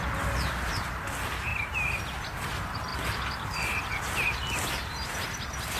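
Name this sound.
birds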